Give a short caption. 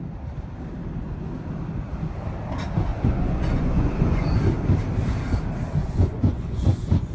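LNER Class 43 HST train of Mark 3 coaches rolling past a station platform. Its wheels click over the rail joints, the clicks coming louder and quicker as it gathers speed, over a low steady rumble.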